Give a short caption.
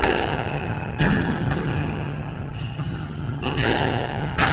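Squash rally.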